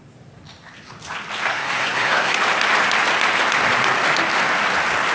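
Audience applauding, starting about a second in and quickly growing to steady clapping.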